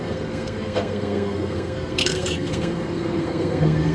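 A short cluster of sharp metal clinks a little over two seconds in, with a fainter click about a second in, from metal tools and parts being handled at a welding bench, over a steady low hum.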